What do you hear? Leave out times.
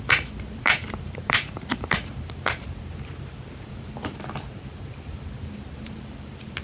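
Silicone pop-it fidget toy pressed with the fingertips.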